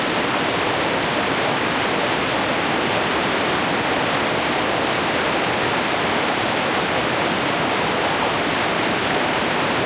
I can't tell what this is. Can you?
A mid-sized waterfall in Western Sweden in summer with a lot of water.
Recorded with a Sony DV-camera and a Sony stereo microphone ECM-MS907
Waterfall, Field-recording, Nature, Water